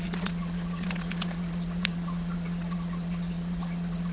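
A steady low hum, with a few faint ticks and rustles of a plastic-bagged toy package being turned over in the hand.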